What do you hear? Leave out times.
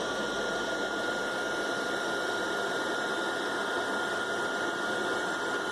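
Master EcoHeat heat gun running steadily on heat-shrink tubing: an even blower rush with a steady high whine from its fan motor.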